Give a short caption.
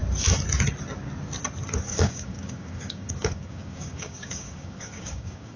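Slime being played with: irregular clicks and crackles, some coming in close clusters, with quieter gaps between.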